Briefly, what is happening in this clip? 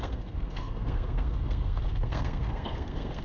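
Mountain bike riding fast down a dirt forest trail: wind rushing over the handlebar or helmet camera's microphone, tyres rolling over earth, leaves and roots, and frequent clicks and rattles from the chain and frame over the bumps.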